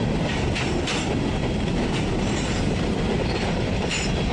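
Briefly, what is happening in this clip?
Covered hopper cars of a freight train rolling past: a loud, steady rumble of steel wheels on rail, with scattered sharp clicks and clanks from the wheels and couplings.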